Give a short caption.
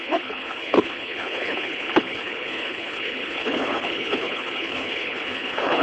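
Steady hiss of an open air-to-ground radio channel from the spacecraft, with a few sharp clicks spread through it.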